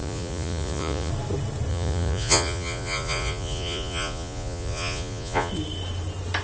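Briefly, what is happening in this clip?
Metal spatula scraping and tapping on a steel tawa as a paratha is turned over, with a few sharp clicks of metal on metal. A faint sizzle of the paratha frying in a little oil lies underneath.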